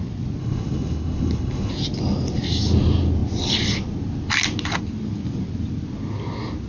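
Small stainless-steel parts of a rebuildable tank atomizer being handled and twisted together and apart: light metallic scraping and rubbing of the parts, with one sharp metal click a little past the middle.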